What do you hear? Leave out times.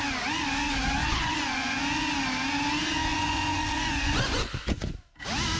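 Cinelog 35 ducted cinewhoop drone's motors and propellers whining steadily, the pitch wavering with the throttle.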